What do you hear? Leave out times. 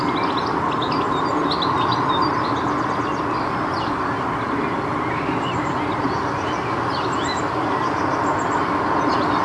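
Small birds chirping and calling throughout over a steady background noise.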